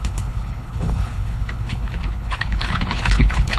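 A couple of faint mouse clicks about half a second in, then a quick run of typing on a computer keyboard over the last couple of seconds.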